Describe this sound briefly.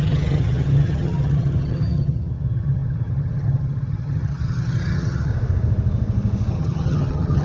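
Motorcycle engine running steadily while riding along a street, a continuous low rumble.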